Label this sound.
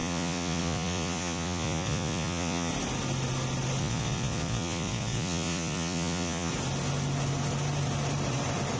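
excavator engine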